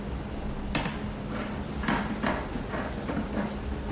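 Handling noises as paper masking tape is worked onto a thin clear plastic bottle with scissors in hand: a few short crinkles and clicks, roughly a second apart, over a faint steady hum.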